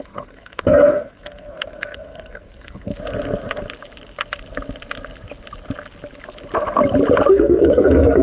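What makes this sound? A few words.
speargun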